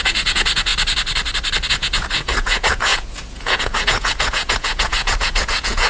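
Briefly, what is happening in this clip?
Abrasive paper rubbed in fast back-and-forth strokes along the cut edge of a thin veg-tan leather piece, sanding the edge smooth, with two short pauses before it stops. A single short click comes just before the sanding starts.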